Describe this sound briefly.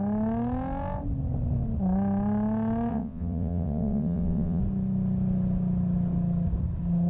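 Nissan 350Z's 3.5-litre V6 through a straight-through 3-inch catback with resonator delete and twin PowerFlow backboxes, driven hard.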